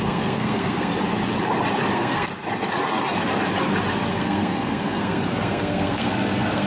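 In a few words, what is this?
excavator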